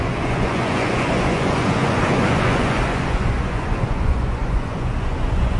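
Rushing surf and wind noise: a steady wash that swells to a peak about one and a half to two and a half seconds in and eases off, over a low rumble.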